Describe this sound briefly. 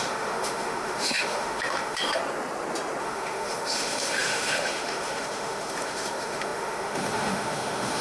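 Water poured from a bottle into a small metal kettle, with several sharp metal clinks of the bottle and kettle.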